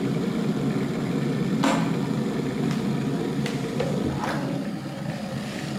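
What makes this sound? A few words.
coffee pour-over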